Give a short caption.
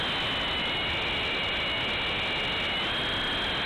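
Close-up whine of an E-sky Big Lama coaxial RC helicopter's electric motors, wavering up and down in pitch as the throttle changes, over a loud, steady rush of rotor wash on the onboard microphone.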